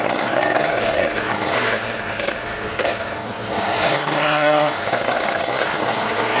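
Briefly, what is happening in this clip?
Scooter engines revving, several at once, their pitch rising and falling over and over.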